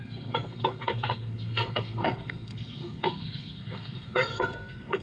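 Irregular metallic clinks and taps of hand tools on an Isuzu 4BE1 diesel engine during valve clearance adjustment: about a dozen sharp knocks, a couple of them ringing briefly near the end.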